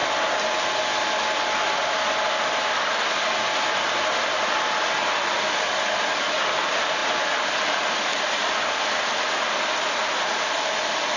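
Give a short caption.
Hanta Systems AMP-02 PLC automatic carpet washing machine running, its rotating scrub brushes and water spray jets working over a rug on the conveyor. It makes a steady mechanical whirring rush with a faint steady whine.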